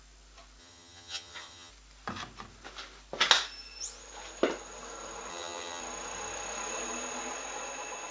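Bench drill press switched on with a click about three seconds in: its motor whines up to speed, then runs with a steady high whine. A sharp knock follows, and the centre drill cuts into the metal cylinder with a growing scraping hiss.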